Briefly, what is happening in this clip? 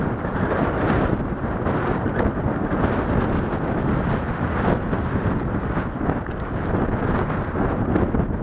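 Wind rushing over the microphone of a camera riding on a moving mountain bike, steady throughout, with tyres crunching and small knocks and rattles as the bike rolls over a stony dirt trail.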